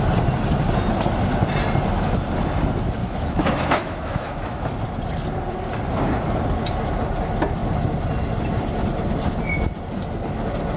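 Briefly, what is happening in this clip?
Short freight train of a caboose, tank car and covered hopper rolling slowly past, shoved by a diesel locomotive: steel wheels rumbling on the rails with occasional clicks over the rail joints and the locomotive's engine running.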